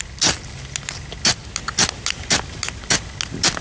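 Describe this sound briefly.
Knife struck again and again down a homemade firesteel (ferrocerium rod) to throw sparks into magnesium and wood shavings.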